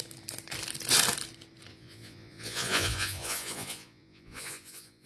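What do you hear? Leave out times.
Foil wrapper of a Pokémon TCG booster pack crinkling and tearing as it is pulled open by hand, in several bursts with short pauses.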